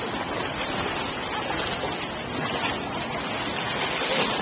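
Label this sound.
water splashing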